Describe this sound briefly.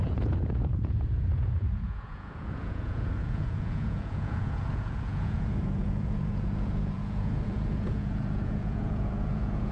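1979 Alfa Romeo Alfetta 2.0's engine running steadily at highway cruising speed, heard from inside the cabin along with road and wind noise.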